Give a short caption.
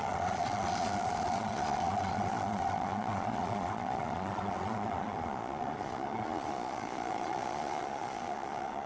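Kawasaki C151 metro train running through an underground tunnel, heard on board.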